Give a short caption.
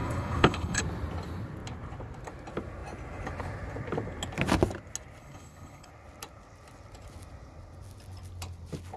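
Irregular metallic clicks and clinks of a spanner working the nut on top of a front shock absorber's strut mount, over a low rumble.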